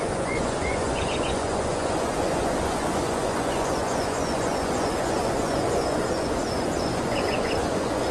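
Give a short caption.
Steady wind blowing across an open grass field, with small birds chirping now and then above it.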